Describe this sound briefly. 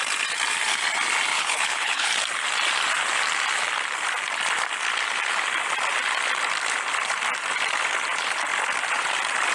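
Boots splashing through shallow floodwater.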